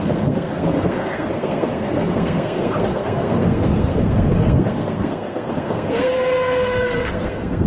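Narrow-gauge steam train rolling, with steady wheel and rail noise, then one steam whistle blast of about a second, about six seconds in, from the train's locomotive, K-27 2-8-2 Mikado #463.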